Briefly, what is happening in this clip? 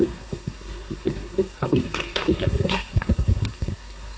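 Handling noise at a lectern.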